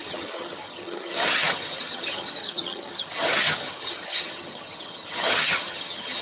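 Scythe blade sweeping through tall grass: three long swishes about two seconds apart, each building up and ending sharply as the stroke cuts through.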